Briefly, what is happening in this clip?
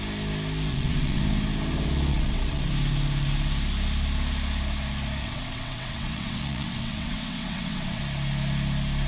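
BMW K1200S inline-four engine running through an Akrapovic slip-on exhaust as the bike is ridden, its pitch stepping up and down as the rider opens and closes the throttle. A steady rush of wind noise runs under it.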